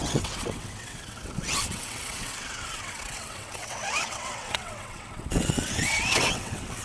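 Brushless electric RC monster truck (Traxxas E-Revo) driving past, its motor whining and sliding up and down in pitch as the throttle changes, with a few short knocks, loudest about five to six seconds in.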